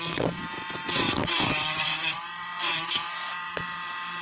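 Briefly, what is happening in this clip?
Small electric pet nail grinder running as it files a dog's claws: a steady buzzing whine that dips in pitch briefly several times.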